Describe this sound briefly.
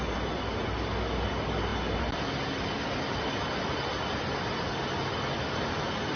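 Beer canning line machinery running.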